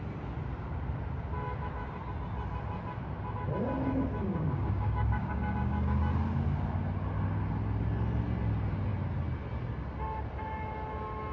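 Road traffic from a parade of cars and pickup trucks passing, with car horns honking. About three seconds in, a vehicle engine drone grows louder and holds for several seconds before easing off.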